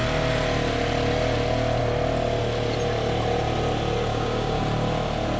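Polaris Ranger side-by-side's engine running steadily as it drives along pulling a loaded manure spreader: a constant drone with a steady whine on top.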